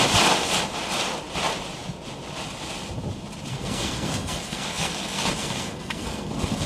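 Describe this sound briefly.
Storm wind in a nor'easter gusting and buffeting the microphone.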